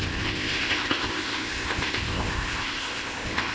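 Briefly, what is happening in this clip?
YT Capra 29 enduro mountain bike rattling and clattering as it rides fast down a rough dirt trail, with tyre noise and many irregular knocks from the bike.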